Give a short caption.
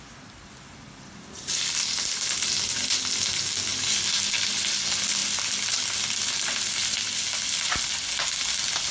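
Raw shrimp in hot oil in a wok with fried garlic.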